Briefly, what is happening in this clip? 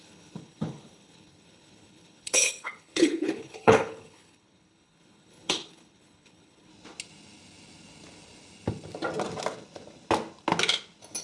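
Irregular kitchen handling clatter: a metal spoon clinking and scraping on a ceramic plate, and spice jars and a plastic tub being opened, shaken and set down, in short clusters of clicks and taps with a faint hiss between them.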